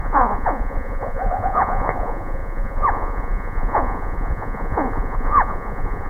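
Hummingbird chirps in slowed-down audio, heard as a series of low falling calls every half second to a second, with a short run of quick repeated notes about one and a half seconds in, over a low steady hum.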